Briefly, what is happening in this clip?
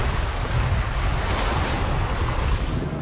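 Strong wind buffeting the microphone on the deck of a sailboat under sail, a loud rumbling rush.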